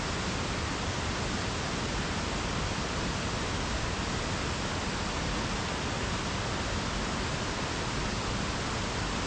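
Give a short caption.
Steady rushing of a fast-flowing river, an even noise that holds the same level throughout.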